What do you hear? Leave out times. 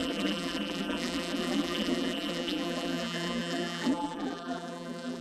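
Pump of a Pasquini Livia G4 espresso machine running steadily under pressure while pulling a shot, a loud mechanical hum.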